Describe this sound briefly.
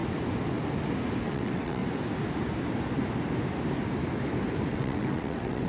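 Fast-flowing mountain river and waterfall rushing steadily: a constant, even wash of white water over rocks.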